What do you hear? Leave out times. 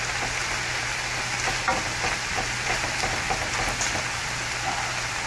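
Longaniza sausage and mushrooms sizzling steadily in a frying pan while a spatula stirs them, scraping and tapping the pan.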